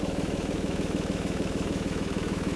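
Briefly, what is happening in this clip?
John Deere 5065E tractor's diesel engine idling steadily.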